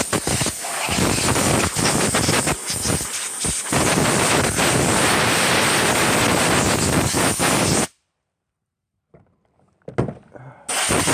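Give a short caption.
Compressed-air blow gun blasting dust and sawdust off a chainsaw: a loud, steady hiss, let off briefly a few times.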